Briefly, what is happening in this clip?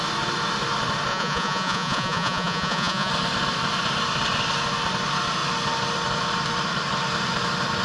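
Pressure washer running steadily, its engine droning under a constant hiss.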